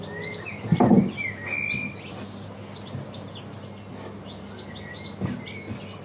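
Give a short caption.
Small birds chirping repeatedly in the background.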